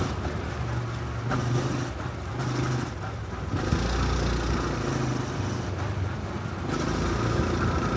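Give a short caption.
A Honda Cub's 125 cc single-cylinder engine running as the motorcycle is ridden, with wind noise on the microphone.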